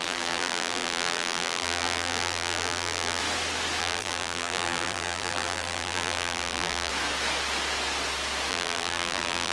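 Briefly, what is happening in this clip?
Waterfall: a steady, even rush of falling water crashing down, with no pauses.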